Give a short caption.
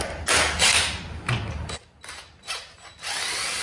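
Metal tool clinks and ratchet clicking.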